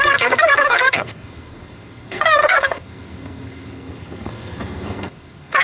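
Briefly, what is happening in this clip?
A squeaky, very high-pitched voice shouting unintelligible gibberish in three outbursts.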